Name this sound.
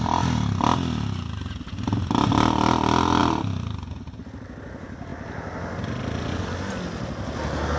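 quad bike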